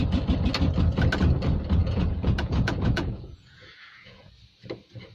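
The Invacar Model 70's Steyr-Puch air-cooled flat-twin engine being turned over on the starter without catching, in an even pulsing rhythm that stops about three and a half seconds in, followed by a few faint clicks. The engine is cold, below freezing, with thick 30-grade oil that the owner thinks isn't helping it start.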